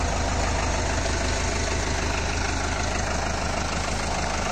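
Deutz-Fahr Agrolux 80 tractor's four-cylinder diesel engine idling steadily.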